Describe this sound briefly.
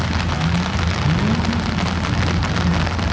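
Car engine revving hard over a loud steady rush.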